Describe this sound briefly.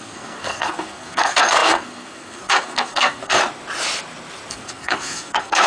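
A cross fox nosing at a plastic sliding-cover dog treat puzzle: irregular plastic clacks, knocks and short sliding scrapes as the covers and cones are pushed about, about a dozen in all.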